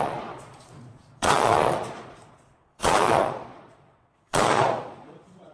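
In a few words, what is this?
gunshot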